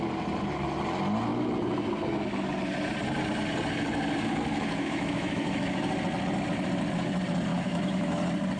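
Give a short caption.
A car engine idling steadily.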